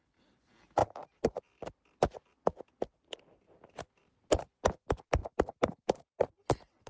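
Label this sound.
slap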